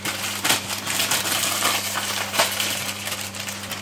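Food being handled and prepared by hand at a kitchen counter: irregular small clicks, crackles and rustles, over a steady low hum.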